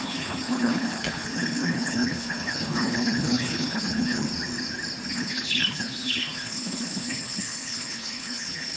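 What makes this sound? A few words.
cloth rubbing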